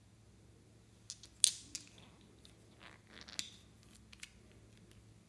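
Small plastic toy nail-polish bottles being handled and opened by hand: a sharp plastic click about one and a half seconds in, a brief rustle, another click about three and a half seconds in, and a couple of light taps near the end.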